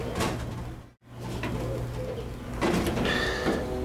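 Screwdriver tightening a metal clamp around a flexible aluminium duct, with a few sharp clicks of metal on metal. A short cooing call sounds about three seconds in.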